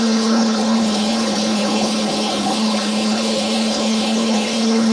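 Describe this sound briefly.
Cummins diesel engine of a pro stock diesel pulling truck running at full throttle under heavy load as it drags a weight-transfer sled.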